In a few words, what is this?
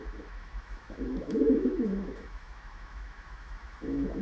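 pigeon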